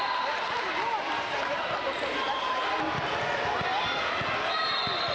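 Many voices chattering in a gymnasium during a basketball game. From about halfway through, a basketball is heard bouncing on the hardwood court, with sneakers squeaking briefly near the start and again near the end.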